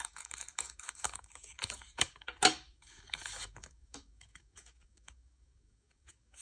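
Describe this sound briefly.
Foil Yu-Gi-Oh booster packs being crinkled and torn open and the cards handled.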